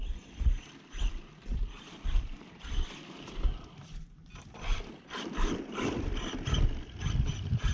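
Electric motor and drivetrain of an Arrma Senton 3S RC truck running and accelerating over grass and snow, louder and busier in the second half with a thin high whine near the end. Repeated low thumps on the microphone run through the first half.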